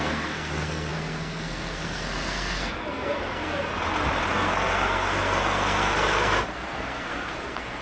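Stationary heavy lorries with their diesel engines idling: a steady low drone under a haze of engine noise. The sound changes abruptly about three seconds in and again near seven seconds.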